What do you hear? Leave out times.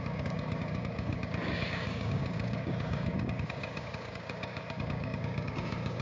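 The freshly rebuilt two-stroke single-cylinder engine of a 1956 Vespa Faro Basso scooter idles with a steady pulsing beat on its first run after 22 years unused.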